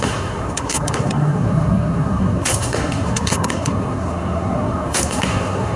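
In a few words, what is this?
air rifle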